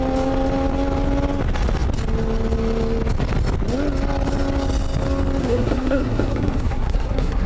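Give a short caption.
A 2000 Toyota Camry Solara's engine heard from inside the cabin under hard acceleration.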